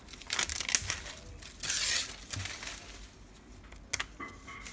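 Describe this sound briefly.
Plastic wrapping on a Mini Brands capsule ball crinkling and tearing as fingers pick and pull at it, with scattered clicks of the hard plastic shell being handled.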